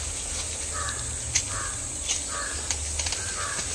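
A series of about five short animal calls, one every half second or so from about a second in, with a few sharp clicks among them over a steady high hiss.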